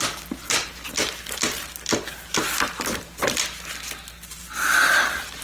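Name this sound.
book pages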